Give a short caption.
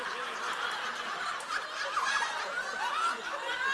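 Audience laughing at a stand-up punchline, many voices laughing together at once.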